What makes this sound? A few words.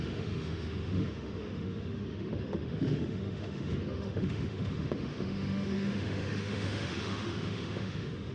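bus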